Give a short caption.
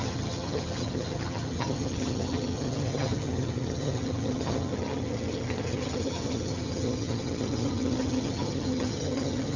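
Electric grain crusher (drobilka) running steadily while grinding shelled corn: a loud, steady low hum from the motor with a constant fine crackle of kernels being smashed by the blades.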